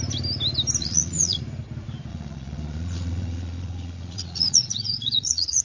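Caged cikrak daun (leaf warbler) singing two rapid bursts of high, quickly rising and falling warbling notes, one at the start and one about four and a half seconds in. Both sound over a steady low engine rumble.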